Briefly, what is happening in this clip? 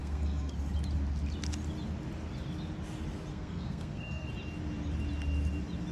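A white-tailed deer feeding off the ground at close range, with scattered sharp crunches and clicks of it chewing corn over a steady low hum.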